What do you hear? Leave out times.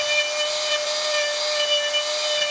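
Small electric router running at speed with a fine carving bit, a steady high whine over a hiss, as the bit cuts a relief pattern into a wooden board.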